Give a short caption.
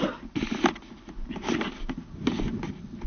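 Scraping and rustling handling noise on a model glider's onboard camera as the model is carried over grass.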